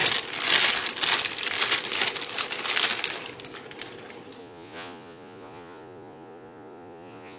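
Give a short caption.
Clear plastic bag crinkling as it is opened and a soft carrying case is pulled out.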